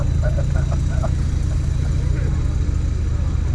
Hambleden, Henley-on-Thames, UK - Jaguar, Ferrari and Classic cars behind the pub.
The lovely hamlet of Hambledon in Oxfordshire played host today to a classic car meet in the recreation field behind the pub. There were Jaguars, Ferraris Aston Martins Triumphs and many more. I walked around the show ground with the Sony M10 and built in mics, it is unedited.